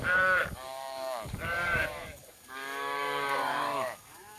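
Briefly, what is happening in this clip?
Cattle mooing over and over, many short calls that rise and fall in pitch and often overlap.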